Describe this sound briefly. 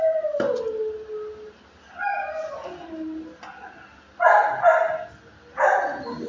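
A dog howling: two long calls that slide down in pitch.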